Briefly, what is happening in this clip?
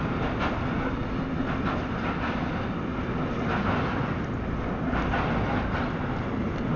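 Container freight train rolling past over a bridge.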